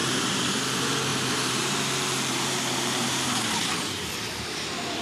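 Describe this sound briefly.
Case Light Super Stock pulling tractor's turbocharged engine running flat out under load, with a high steady turbo whistle over the engine note.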